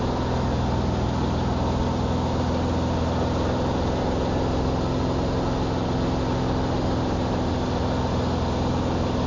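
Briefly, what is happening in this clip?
Steady drone of a moving bus's engine and road noise, heard from inside the cabin.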